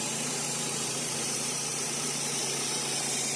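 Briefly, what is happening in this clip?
Kohler 7 hp single-cylinder engine of a Woodland Mills HM122 bandsaw mill running steadily under load while the band blade saws lengthwise through sycamore, with a steady hiss of cutting above the engine's even hum.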